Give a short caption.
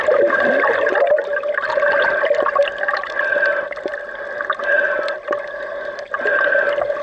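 Underwater sound picked up through an action camera's waterproof housing: muffled water movement and gurgling with a steady hum and scattered faint clicks.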